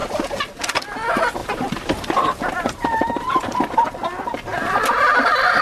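A flock of white Leghorn chickens clucking and calling, with many short calls overlapping and a longer, harsher call near the end. Scattered light clicks run through it.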